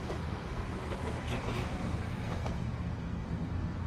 Warning tone, Train traveling through, Traffic Noise, Rode NT4+Zoom H4n
高雄市 (Kaohsiung City), 中華民國, 3 March 2012